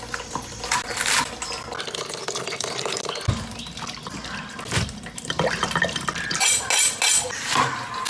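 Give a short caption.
Cleaver chopping tomatoes and onion on a plastic cutting board: irregular knocks of the blade against the board.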